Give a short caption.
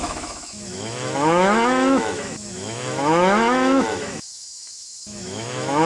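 Cattle mooing: a long, rough call.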